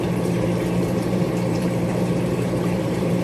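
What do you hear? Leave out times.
Aquarium fish-room equipment running: a steady low hum of pumps over a wash of water and bubbling from the tanks' filters.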